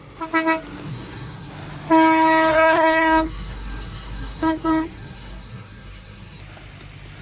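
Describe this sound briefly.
Off-road pickup's horn.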